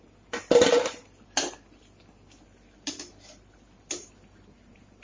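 Metal slotted spoon clinking and scraping against a metal kadhai and plate as fried vadas are lifted out of the oil: a string of separate short knocks, the loudest about a second in.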